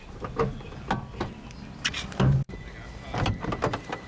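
Column-mounted shift lever of a 1950 Chrysler Crown Imperial's manual transmission being worked through its gates: a series of mechanical clicks and clunks, the loudest about two seconds in. Then a few more clicks as the chrome interior door handle is worked.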